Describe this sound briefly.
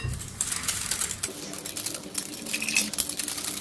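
Wire whisk beating cake batter in a glass bowl: rapid light clicks and scrapes of the wires against the glass.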